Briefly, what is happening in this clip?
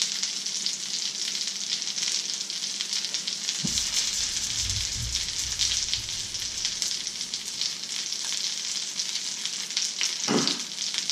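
Fish fingers sizzling steadily in a frying pan.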